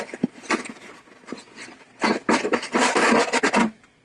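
Gritty scraping and rustling as an old rubber sleeve is worked out of the metal cabinet of a 1940s Auto-Lite spark plug cleaner. A denser spell of crackly scraping starts about two seconds in and lasts over a second, then stops.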